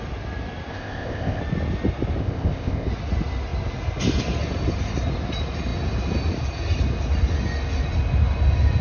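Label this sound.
freight train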